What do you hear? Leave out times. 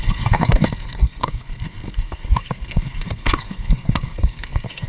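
Mountain bike ridden fast over a bumpy dirt trail, heard from a camera strapped to the rider: constant irregular clattering and knocking of the bike over bumps, with wind rumble on the microphone.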